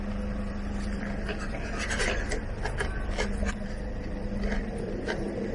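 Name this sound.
footsteps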